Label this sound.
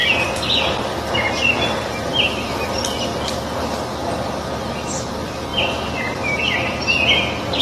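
bird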